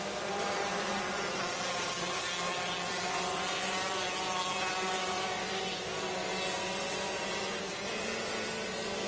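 Several 125cc micro sprint car engines running together: overlapping high-pitched engine notes that waver up and down in pitch.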